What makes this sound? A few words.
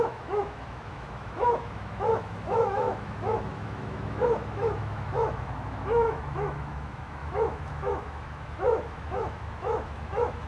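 dog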